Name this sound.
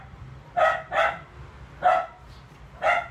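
dog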